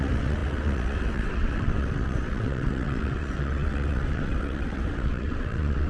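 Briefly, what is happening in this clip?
Road traffic at a street intersection: cars driving past.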